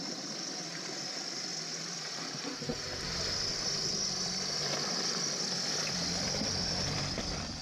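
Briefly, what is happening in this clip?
Chevrolet Niva's four-cylinder engine running as the SUV drives along a flooded forest track, growing steadily louder as it approaches.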